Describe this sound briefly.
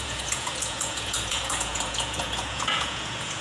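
Milk pouring from a carton into a plastic mixing bowl of cream mixture.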